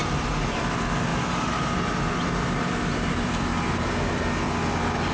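Steady low machine hum, with a short sharp scrape or strike of a shovel in dirt at the start and again near the end.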